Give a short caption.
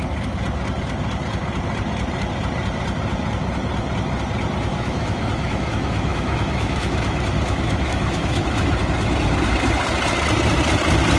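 Pakistan Railways diesel locomotive's engine running as it pulls a passenger train out of the station. The engine sound grows steadily louder as the locomotive draws up and passes close by.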